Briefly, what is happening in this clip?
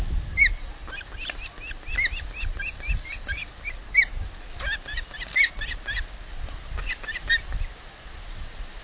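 Ospreys calling with short, high chirps in scattered clusters, over a low rumble of wind on the microphone.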